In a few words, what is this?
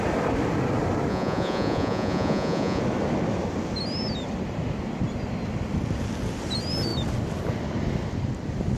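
ocean waves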